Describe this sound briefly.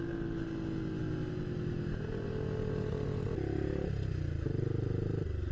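Motorcycle engine heard from the rider's seat while riding, over wind rush.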